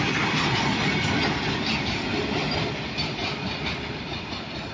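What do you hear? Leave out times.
Freight train of open-top wagons rolling past close by, its wheels clattering and clicking on the rails.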